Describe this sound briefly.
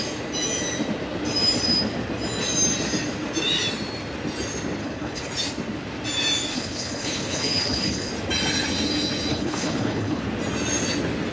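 Long double-stack intermodal freight train rolling past with a steady rumble, its wheels giving off repeated high-pitched squeals that come and go throughout.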